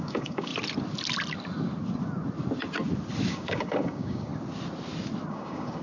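Water lapping lightly against the hull of a small boat, with a few sharp clicks and knocks scattered through it, the loudest pair about two and a half seconds in.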